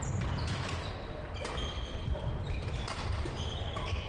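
Badminton doubles rally: sharp racket strikes on the shuttlecock every second or so, with short high shoe squeaks on the court floor, echoing in a large sports hall.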